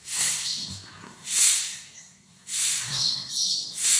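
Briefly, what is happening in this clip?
Dog and puppy playing in loose hay.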